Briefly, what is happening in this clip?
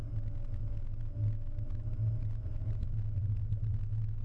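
Car driving slowly, heard from inside the cabin: a steady deep rumble of engine and road noise, with a faint engine note that wavers in pitch now and then.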